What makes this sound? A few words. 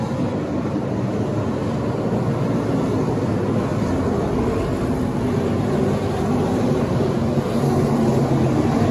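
race cars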